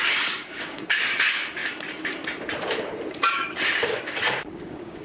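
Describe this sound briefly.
Electric arc welding a stainless steel tube to a stainless steel cup: the arc crackles and sizzles in several short bursts, tack welds at the joint.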